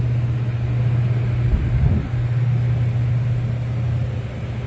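Old electric ceiling fan running: a steady motor hum with the rush of air from its spinning blades. The hum breaks briefly a little under halfway through, under a short low bump.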